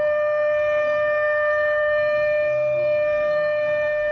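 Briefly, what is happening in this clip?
ASC OM-120 electromechanical outdoor warning siren sounding its Alert signal: one steady, unwavering tone held at full pitch.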